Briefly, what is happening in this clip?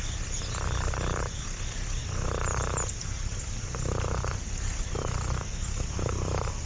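Domestic cat purring steadily, swelling and fading in a slow breathing rhythm, with small birds chirping in short high notes over it.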